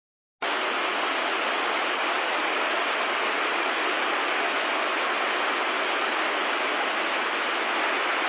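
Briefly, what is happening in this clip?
Heavy storm rain pouring down in a dense, steady hiss.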